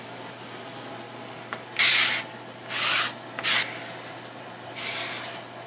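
A thin card rubbing across a screen-printing press platen, spreading liquid platen adhesive in four short scraping strokes.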